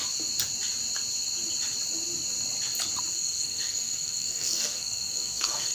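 Crickets chirping in a steady high-pitched drone, with a few faint snaps as a raw water spinach stalk is stripped and broken by hand.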